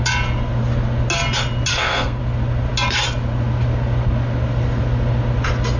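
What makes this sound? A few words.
pot stirring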